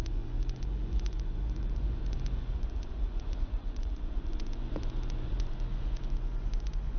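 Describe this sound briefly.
Car driving at steady speed, heard from inside the cabin: a continuous low rumble of road and engine noise.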